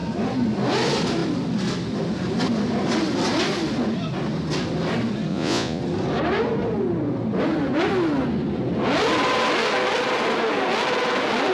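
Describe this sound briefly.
Several superbike engines being revved as the bikes ride slowly past, the pitches of the different engines overlapping as they climb and fall again and again.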